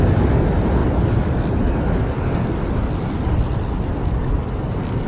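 Steady rushing noise of surf and wind along the rocky shoreline, with a faint high whine from a spinning reel being cranked through much of it.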